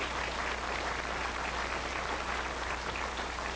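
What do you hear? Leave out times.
Audience applauding: a steady patter of many hands clapping over a low, constant hum.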